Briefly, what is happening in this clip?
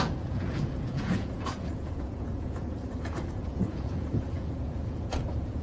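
Steady low drone of an airliner cabin in flight.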